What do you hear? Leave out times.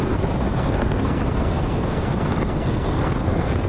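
ÖBB class 4024 Talent electric multiple unit running at about 140 km/h, heard from the driver's cab: steady rolling and wind noise with a faint, steady high tone.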